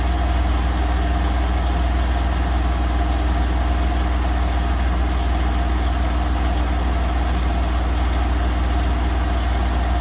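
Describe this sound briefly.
Profilo Premium 9 front-loading washing machine in its final spin with an unbalanced load, the drum and motor giving a loud, steady hum.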